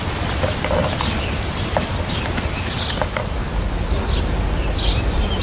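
Footsteps rustling through dry heather and grass, with scattered clicks. About three and a half seconds in this gives way to small birds chirping in short, repeated high calls.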